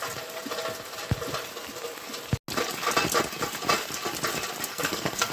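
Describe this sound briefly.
Rain dripping and pattering steadily, many small drops falling.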